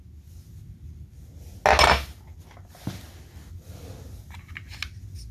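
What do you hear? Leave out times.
Metal clutch parts of a Husqvarna 350 chainsaw being handled and fitted back on by hand.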